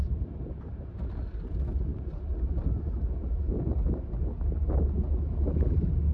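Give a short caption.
Cabin noise of a moving vehicle on a mountain road: a steady low rumble of engine and tyres, with a few light knocks and rattles.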